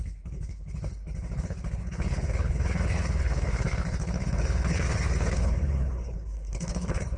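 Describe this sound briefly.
A VW Beetle's engine running as the car drives slowly over grass.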